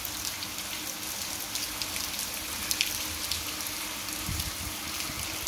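Steady rain falling on a wet cobbled street, an even hiss with scattered drops. From about two-thirds of the way in, a low rumble of wind buffets the microphone.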